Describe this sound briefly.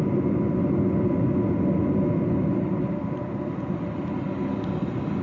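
Gibson gas furnace running just after its burners have lit: a steady rush of the gas burner flames together with the draft inducer motor, with a faint steady whine over it.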